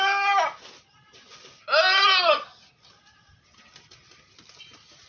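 Goat bleating twice, two loud calls of under a second each, about two seconds apart, each rising then falling in pitch.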